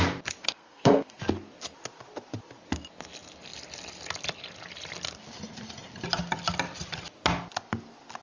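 Food being mixed by hand in a bowl: stirring a wet batter, with a quick run of clicks at the start and scattered sharp knocks against the bowl. The sound cuts off abruptly near the end.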